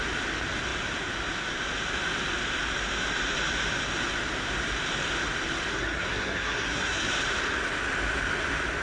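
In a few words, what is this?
wind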